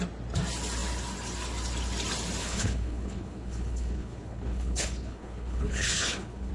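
Water running for about two seconds, over a steady low hum. A sharp click follows about four and a half seconds in, then a short splash or scrape near the end.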